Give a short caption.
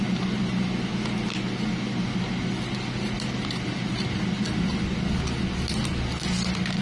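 Scissors cutting through a paper leaf pattern and a green plastic-bag sheet: a handful of sharp, separate snips over a steady low hum.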